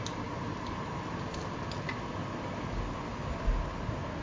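Steady fan-like background hum, with faint small clicks and a few soft knocks about three seconds in as a hand-held string hopper press is squeezed over the mats.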